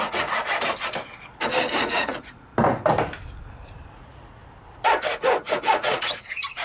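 Handsaw cutting through a wooden roof batten in quick back-and-forth strokes. The sawing stops for a moment about three and a half seconds in, then starts again.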